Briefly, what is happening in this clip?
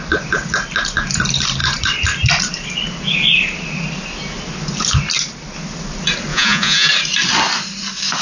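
Wooden spoon stirring and scraping brown sugar and liquor around a small metal tin to make a glaze, in repeated bouts with short pauses between them.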